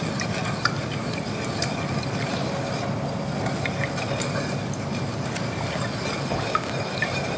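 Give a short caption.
Wooden spoon stirring liquid in a stainless steel pot on a gas hob, with small scrapes and taps against the pot over a steady low hum.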